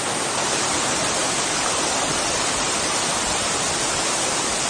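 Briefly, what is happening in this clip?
Steady rush of a small waterfall and a mountain stream splashing over rocks.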